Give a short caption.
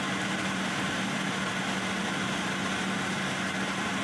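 Steady cabin noise inside a 2006 MCI D4500CL coach bus under way: an even wash of engine and road noise with a steady low hum.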